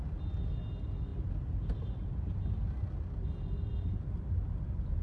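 Car road and engine noise heard inside the cabin, a steady low rumble, with faint high tones now and then.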